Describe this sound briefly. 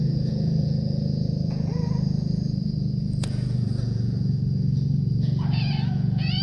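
Kittens meowing while sparring.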